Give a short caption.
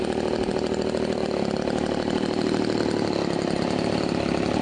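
17cc NGH two-stroke model-aircraft engine running steadily on a test stand during its first run, with the propeller turning.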